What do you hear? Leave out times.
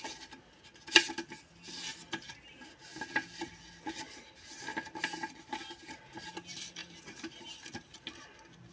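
Sheets and folded boxes of white paper being handled and shuffled: irregular crisp taps, flicks and rustles.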